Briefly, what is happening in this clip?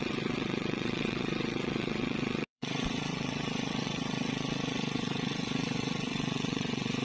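Fishing boat's engine running steadily at a constant speed, broken by four brief gaps of silence.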